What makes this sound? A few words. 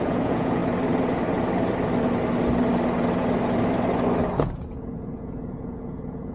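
diesel engine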